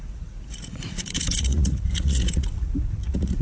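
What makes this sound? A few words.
fishing gear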